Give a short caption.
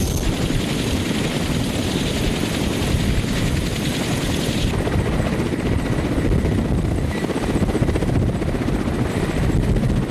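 Ka-52 attack helicopter running on the ground.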